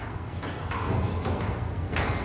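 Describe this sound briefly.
A table tennis rally.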